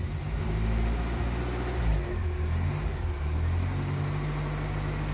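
Ford Maverick four-cylinder petrol engine in a Jeep Willys, running with the hood open. It is blipped up and down in pitch a few times, then settles to a steady idle about four seconds in.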